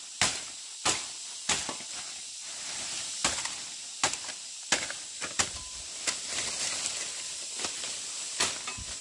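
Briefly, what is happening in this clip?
Wood being chopped.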